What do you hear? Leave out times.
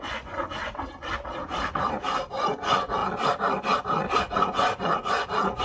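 Hand wood rasp filing a Siamese rosewood walking stick in repeated scraping strokes.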